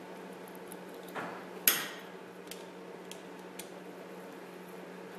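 Small clicks and clinks of a screwdriver and a plastic plug being handled on a steel workbench while the plug is wired: one sharp, loud clack about one and a half seconds in, then a few light ticks as a terminal screw is turned.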